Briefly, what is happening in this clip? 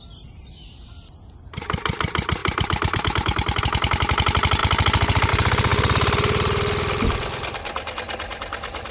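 Small electric motor in a model engine driving a miniature threshing drum through a rubber belt: a fast, steady mechanical rattle.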